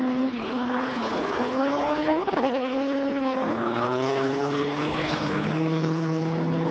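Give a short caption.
Rally car engines revving hard and changing gear as cars accelerate out of corners and pass one after another, the pitch climbing and dropping again and again.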